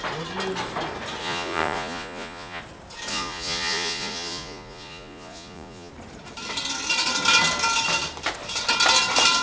New Year's Day Prayers Before Yasaka Shrine
福岡県, 日本, 1 January 2019